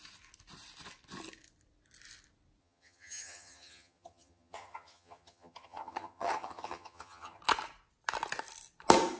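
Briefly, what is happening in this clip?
Irregular crinkling, rustling and clicking of small plastic containers, lids and a tube being handled as toppings are added to a tray of slime.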